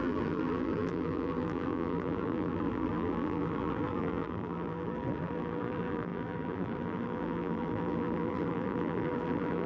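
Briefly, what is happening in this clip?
Semi truck's diesel engine idling steadily close by, with a constant whine running over the engine noise.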